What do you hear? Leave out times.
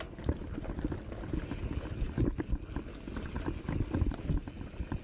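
Hardtail mountain bike rattling down a rough dirt singletrack: the tyres rumble over the ground, and irregular knocks and clatter come from the frame and drivetrain over bumps.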